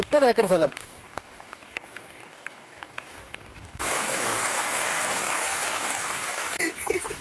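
Heavy rain hissing steadily. It starts abruptly about three and a half seconds in and lasts about three seconds.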